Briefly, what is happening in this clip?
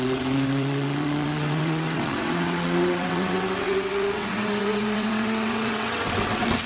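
Turbocharged four-cylinder of a 2011 Hyundai Genesis Coupe 2.0T with a GT28 turbo, run under load on a dyno.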